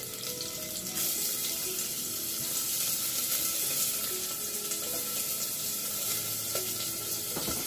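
Chopped onion sizzling in a little hot oil in a pressure cooker, a steady hiss, with a couple of light knocks near the end.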